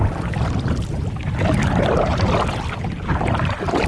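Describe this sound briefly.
Canoe paddles dipping and pulling through lake water, with a splash and swish at each stroke.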